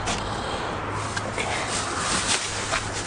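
Camera handling noise: fabric rubbing and brushing over the microphone with scattered knocks and clicks, over a steady low hum, fading out at the end.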